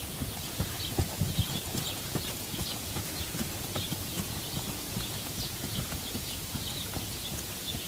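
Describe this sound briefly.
Hoofbeats of a barefoot horse on firm, uneven grass.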